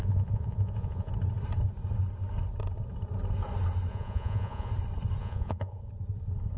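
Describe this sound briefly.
Steady rumble of a bike rolling along paved and cobbled streets, picked up by a handlebar-mounted GoPro, with a few sharp knocks from bumps.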